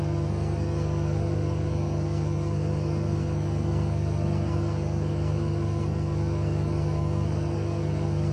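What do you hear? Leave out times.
An engine running at a constant speed, a loud, even drone that holds the same pitch and level throughout.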